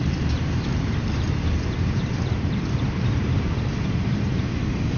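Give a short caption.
Intermodal freight train rolling past: a steady low rumble of steel wheels on rail from flatcars carrying highway trailers and from double-stack container cars.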